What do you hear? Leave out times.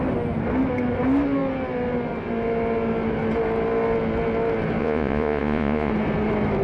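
GT3 race car's engine heard from the cockpit at racing speed.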